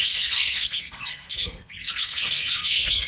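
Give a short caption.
A flock of budgerigars chattering and chirping continuously, a dense overlapping mass of high chirps.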